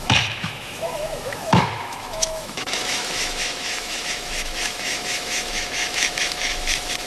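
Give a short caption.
Axe chopping into a standing Siberian pine trunk.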